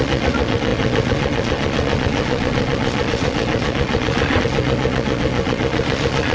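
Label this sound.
boat engine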